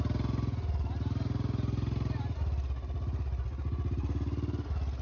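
Motorcycle engine running at low revs under load as the bike is ridden slowly over rough, rocky off-road ground. The throttle is opened and eased off, so the engine note swells and dips a couple of times.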